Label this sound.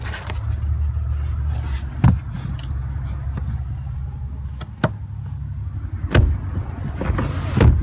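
storage tray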